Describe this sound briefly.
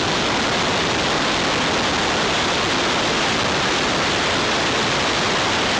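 Loud, steady wind rush on the microphone of a motorcycle moving at road speed. It is an even hiss with no clear engine note coming through.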